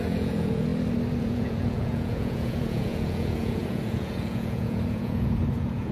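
Road traffic: motorcycles and a car passing on a city street, their engines making a steady rumble with a faint engine hum.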